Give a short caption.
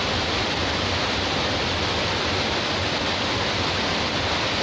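Steady, even rush of water from a 60-metre-high waterfall.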